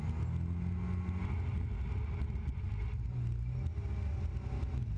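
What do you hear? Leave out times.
Jettec 420 jetboat's turbocharged V6 engine running at speed, its note rising and falling several times with the throttle.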